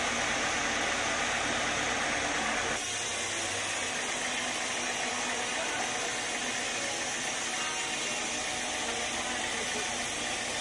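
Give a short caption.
Band sawmill running, its blade cutting lengthwise through a young teak log: a steady mechanical sawing noise.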